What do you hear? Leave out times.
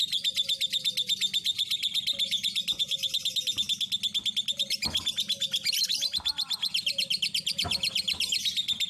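Lovebird singing a long 'ngekek'.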